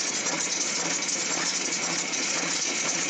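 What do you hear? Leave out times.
Four-die, four-blow cold heading machine running: a loud, steady, rapid metallic clatter of its die strokes and transfer mechanism.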